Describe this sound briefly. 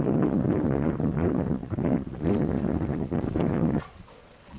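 Wind buffeting the microphone in irregular gusts.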